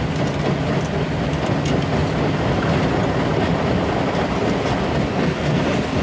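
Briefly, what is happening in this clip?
Tracked mobile rock crusher running under load, with a steady dense rattle and crunch of rock passing through it over the drone of diesel engines.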